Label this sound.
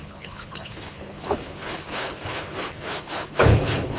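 hide rubbing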